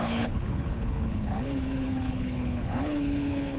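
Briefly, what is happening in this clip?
Honda K20 four-cylinder engine on individual throttle bodies in an Integra Type R DC2, heard from inside the cabin while being driven hard. The engine note climbs with the revs and drops at each gear change, several times over, with the intake noise strong under load.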